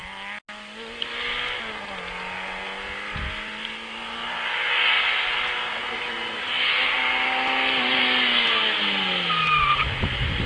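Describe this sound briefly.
Rally car engine revving up and falling back several times as the car accelerates and brakes through tyre chicanes, with its tyres squealing.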